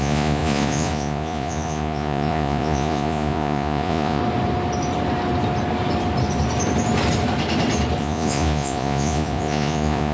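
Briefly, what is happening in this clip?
Scania L94UB Wright Solar single-deck bus cruising at speed, heard from inside the saloon: a steady drone of the rear diesel engine and road noise.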